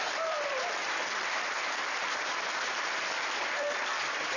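Large audience applauding steadily, with a few voices calling out in the first second.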